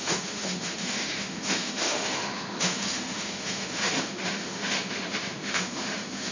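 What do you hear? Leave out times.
Irregular rustling and soft clicks of a German Shepherd puppy being cuddled and handled.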